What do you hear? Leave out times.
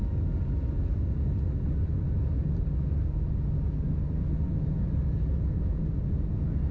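Steady engine and rushing-air noise inside the cabin of an Airbus A321neo in operation, with a faint steady whine over a heavy low rumble.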